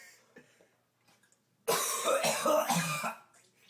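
A man coughing hard and hacking in one loud fit of about a second and a half, starting about two seconds in. His throat is irritated by the spoonful of ground cinnamon he tried to swallow.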